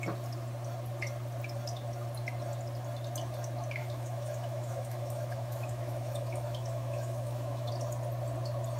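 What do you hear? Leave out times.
Hang-on-back aquarium power filter running: a steady low motor hum with water trickling and dripping back into the tank.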